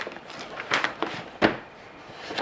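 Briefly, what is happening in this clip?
Paper rustling as the pages of a thick instruction manual are leafed through and a printed leaflet is pulled out, in a string of irregular swishes and crinkles.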